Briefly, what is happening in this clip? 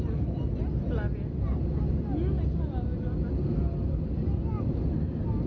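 Steady, loud cabin noise of a jet airliner in flight, a deep even rumble of engines and airflow heard from a window seat.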